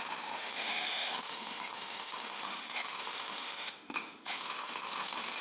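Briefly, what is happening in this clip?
16 kg electric demolition hammer (PH 65 H type) running, its pointed chisel bit pounding into a stone block and splitting it into chunks.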